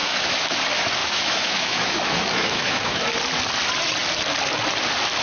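Children kicking and splashing in a swimming pool: a steady, unbroken wash of churning, splashing water.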